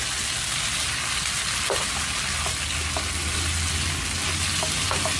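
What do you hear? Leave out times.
Chunks of boiled cassava (yuca) frying in oil and butter in a nonstick frying pan: a steady sizzle, with a wooden spatula stirring them and a few sharp taps of the spatula against the pan.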